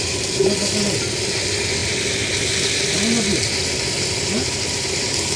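Steady sizzle of chopped onions frying in coconut oil in a clay pot.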